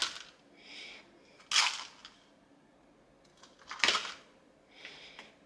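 Supplement tablets and capsules being handled in plastic tubs: three sharp clattering rattles about two seconds apart, with softer shaking in between.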